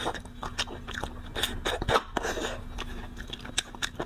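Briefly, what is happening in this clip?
A person gnawing and chewing on braised beef bone sections and their marrow: a dense, irregular run of clicks, smacks and crunches, over a faint steady hum.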